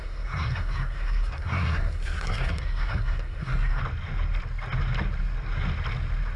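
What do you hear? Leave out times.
Water rushing and slapping against the hull of a small sailboat under way, with frequent sharp splashes, over a heavy low rumble of wind buffeting the microphone.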